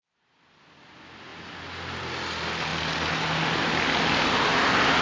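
A steady rumbling noise with a low hum fades in from silence, building over the first few seconds and then holding.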